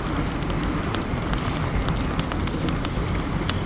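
Wind buffeting the microphone over waves lapping against a plastic fishing kayak's hull, with scattered small splashes and ticks of water.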